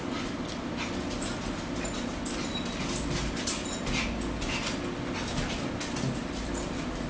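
Close-up eating sounds: chewing and mouth noises with many short clicks of forks on plates, over a steady low hum.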